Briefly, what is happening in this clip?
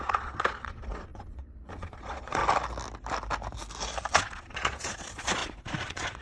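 Paper packaging of a Lego minifigure pack being torn open and crinkled by hand: a run of irregular rips and rustles with sharp little crackles.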